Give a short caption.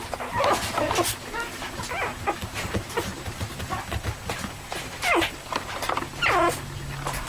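Young spitz puppies whimpering and squealing in thin, high cries that slide down in pitch.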